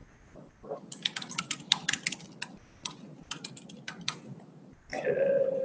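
Typing on a computer keyboard: a quick run of about twenty keystrokes over roughly three seconds, faint, then a short spoken 'uh' near the end.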